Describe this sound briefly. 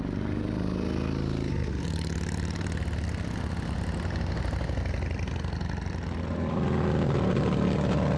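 Motorcycle engines running as bikes ride past, their pitch rising and falling.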